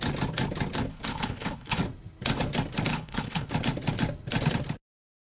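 Typewriter keys typing rapidly, a dense run of clicks with a short pause about halfway through, resuming with a louder strike. The typing stops abruptly a little over four and a half seconds in.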